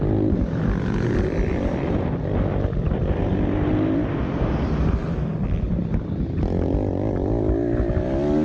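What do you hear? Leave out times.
Pit bike's single-cylinder four-stroke engine revving hard and shutting off again and again.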